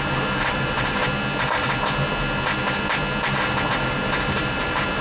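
Vinyl LP surface noise in a silent stretch of the groove: scattered clicks and pops over a faint steady hum.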